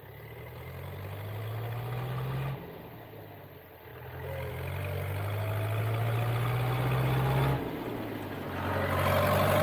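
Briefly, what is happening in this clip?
Diesel engines of two Case IH tractors (a 795 and an 845 XL) coming up the road: the engine note climbs in pitch several times and drops back as the driver works up through the gears, getting louder as the first tractor, towing a trailer of wrapped bales, draws near.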